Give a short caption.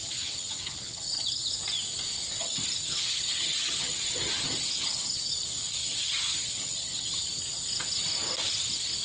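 Rainforest insects chirping in a steady high-pitched chorus, with a few faint rustles now and then.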